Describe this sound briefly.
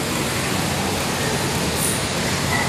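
Steady din of a busy indoor play hall: echoing background chatter and children's voices over a constant wash of noise.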